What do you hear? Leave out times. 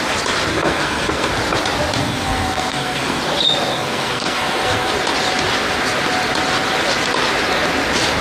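Tennis rally on a clay court.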